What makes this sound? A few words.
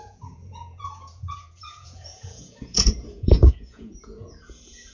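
animal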